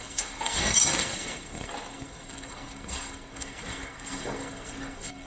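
Light taps and clicks of a fork pricking puff pastry in a dish, with one louder metallic clink against the dish about half a second in.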